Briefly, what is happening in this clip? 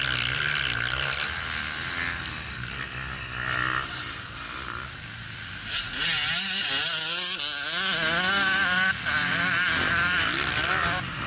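Motocross dirt bikes riding the track, their engines revving up and down through the corners.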